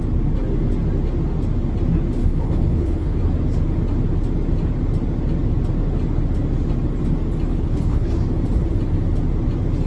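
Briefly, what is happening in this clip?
A city bus running steadily, with its low engine and road rumble heard from inside the cabin.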